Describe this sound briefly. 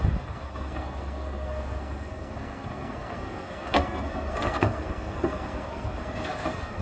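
Diesel engine of a Caterpillar hydraulic excavator running steadily as it digs and loads soil into a dump truck.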